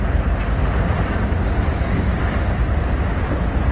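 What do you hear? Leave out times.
CN freight train of tank cars rolling past, a steady rumble of steel wheels on the rails.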